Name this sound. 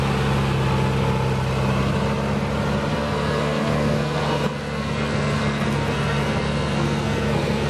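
tractor engine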